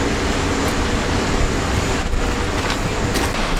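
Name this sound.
boat engine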